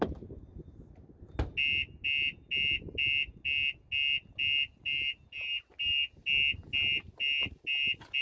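Starline van alarm siren on a 2021 VW Crafter, set off by a knock on the body: the shock sensor has tripped, and the siren sounds in fast, evenly repeated beeps, about three a second. A sharp thump comes about one and a half seconds in, just before the beeping starts, with lighter handling thumps before it.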